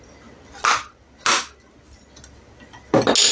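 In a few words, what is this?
hammer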